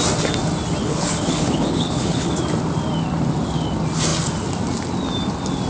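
A small bird gives a series of faint, short, high chirps, each falling in pitch. There are a few soft rustles of grass and handling, the clearest about four seconds in.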